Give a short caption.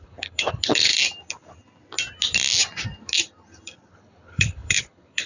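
Armed Shark Squidtrainer V4 balisong trainer being flipped.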